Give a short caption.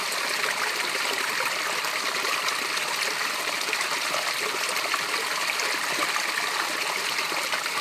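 Small natural waterfall: water pouring over rocks in a steady, unbroken splashing rush, with little deep rumble.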